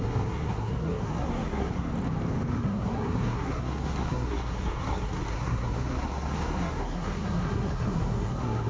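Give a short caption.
Honda CB 150F motorcycle under way in city traffic: its engine running steadily.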